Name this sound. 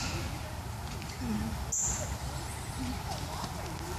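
animal call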